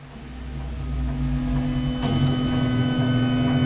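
Low droning hum of steady tones fading in and growing louder, with a short burst of hiss a little over two seconds in.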